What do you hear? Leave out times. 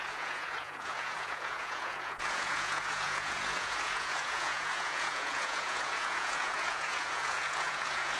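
Sustained applause from a large audience clapping.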